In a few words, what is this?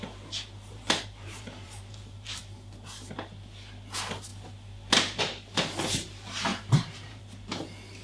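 massage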